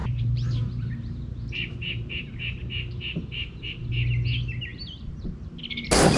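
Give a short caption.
A songbird singing.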